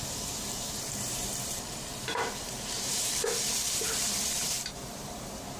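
Sliced onions sizzling in oil in a non-stick pot while a wooden spatula stirs them. There are two short knocks of the spatula against the pot about a second apart, and the sizzle grows louder for about two seconds as the onions are turned.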